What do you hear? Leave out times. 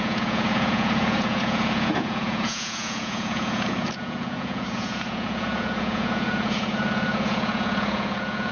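Fire apparatus diesel engines running steadily.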